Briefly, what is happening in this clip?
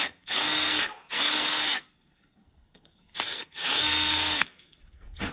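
Ryobi cordless drill drilling into the housing of a 1UZ-FE idle air control valve to expose the roll pin on its blind side. It starts with a few short blips.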